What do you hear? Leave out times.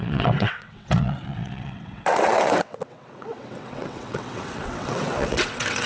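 Inline skate wheels rolling on hard ground.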